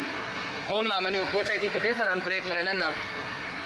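Steady hum of a large coach bus standing close by with its engine running, with a man talking over it for a couple of seconds in the middle.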